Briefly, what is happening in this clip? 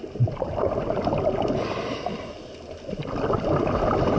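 Scuba regulator breathing recorded underwater.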